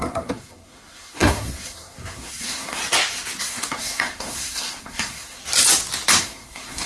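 Workshop handling noises: one sharp, loud thump about one and a half seconds in, then scattered small knocks and short rustles, the loudest pair near the end.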